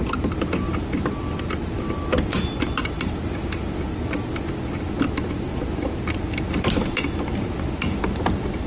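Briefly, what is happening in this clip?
Scattered metal clicks and clinks of a hand tool and parts being worked inside an aluminium automatic transmission case, as the output shaft and its retaining clip are fitted.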